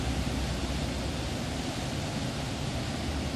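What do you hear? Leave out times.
Austal 47.5 m catamaran fast ferry pulling away: a steady low engine rumble under the rush of its churning waterjet wash, both slowly fading as it moves off.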